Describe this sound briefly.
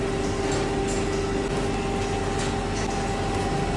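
Steady machine hum with a constant low tone and a few faint clicks.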